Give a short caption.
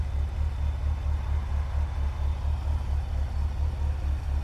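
Pontiac 350 V8 idling with a loud, even throb. It is running rough and missing, which the mechanics put down to the distributor sitting a tooth off.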